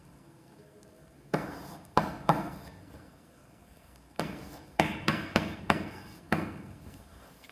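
Chalk tapping and scraping on a blackboard as an equation is written: a series of sharp taps in irregular clusters, each with a short echo.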